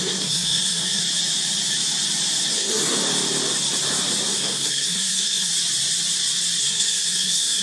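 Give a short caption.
A steady high drone of insects throughout.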